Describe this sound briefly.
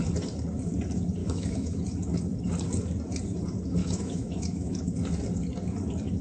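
Dishwasher running: a steady low hum from its wash pump under continuous water spraying and splashing inside the tub.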